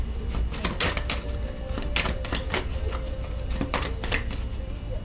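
Tarot cards being handled on a table: soft, scattered flicks and taps of cards being drawn and laid down, about a dozen in irregular clusters.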